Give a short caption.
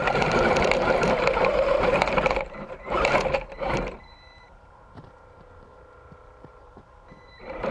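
Axial SCX10 II RC crawler's electric motor and geared drivetrain whining under throttle as it drives through snow, heard up close from a camera on the truck.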